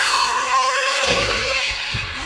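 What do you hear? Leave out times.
Nitro engines of RC GT race cars at full throttle, a high buzzing whine that climbs and falls as they accelerate and ease off.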